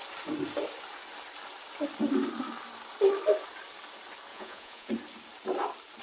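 Vegetable sofrito sizzling as it fries in a frying pan, stirred with a wooden spoon that scrapes and knocks against the pan now and then. The frying gives a steady high hiss.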